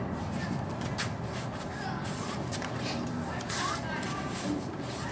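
Bare feet sliding and stepping on rubber floor mats, with cloth rustling as the practitioner moves, heard as a string of short brushing sounds over a steady background hiss.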